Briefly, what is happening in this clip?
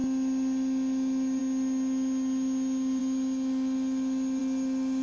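Table-mounted router running at full speed with a steady high whine while it cuts a groove along a tulipwood door rail fed past the bit.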